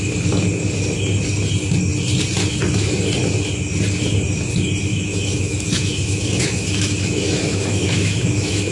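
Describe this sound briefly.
Blue dyed gym chalk block crushed and crumbled by hand: soft crunching with scattered small crackles and clicks, the chalk dyed but not completely dried. A steady high-pitched hum runs underneath.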